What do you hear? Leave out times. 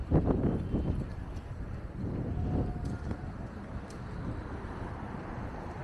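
City street traffic at a road junction.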